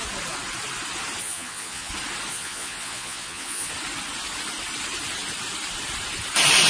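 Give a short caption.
Steady rushing of water flowing fast over rocks in a small stream.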